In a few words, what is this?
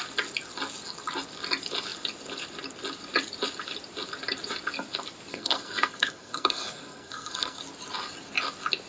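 food handling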